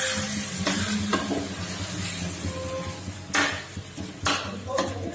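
Water poured into a hot kadai of fried chickpea masala hisses and sizzles, loudest at first and fading, while a steel spoon stirs through it. The spoon knocks sharply against the pan a few times in the second half.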